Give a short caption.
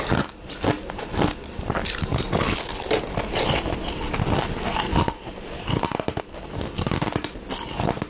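Crushed ice being bitten and chewed.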